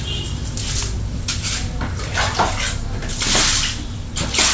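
Liquid splashing and sloshing in about five short bursts, the loudest about three and a half seconds in and again near the end, over a low steady hum.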